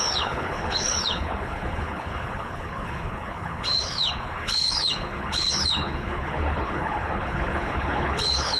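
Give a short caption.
A perched hawk calling: short high calls, each dropping in pitch, repeated in three bouts of four to six calls over steady background noise.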